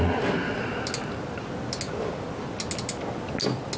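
Scattered clicks of a computer mouse and keyboard: a few single clicks, a quick cluster about three seconds in, and the loudest click about half a second later.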